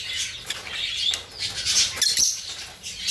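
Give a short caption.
Budgies chirping and chattering in many quick, high, short calls, with scattered light clicks among them.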